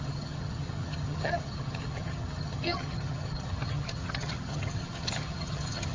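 Outdoor background noise with a steady low rumble. Two brief voice-like sounds come about one and a half and three seconds in, and faint light clicks follow in the second half.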